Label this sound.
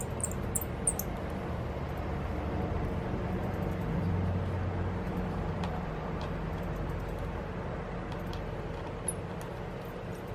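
screwdriver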